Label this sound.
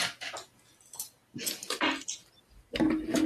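LEGO bricks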